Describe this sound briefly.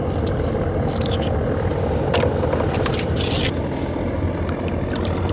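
A small engine running steadily, with scattered clicks and knocks of gear being handled over it.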